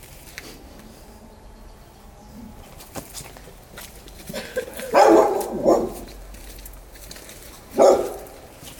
Maintenon, France - Pepita the dog
In a small path with big unruffled concrete walls, a dog is barking. It's name is Pepita. We know perfectly it barks the same everytime we pass here. This place is really a small city of dogs, it's shouting in every street !